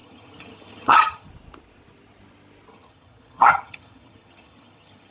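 Small shaggy dog barking: two sharp single barks about two and a half seconds apart, with a faint short yip just before them.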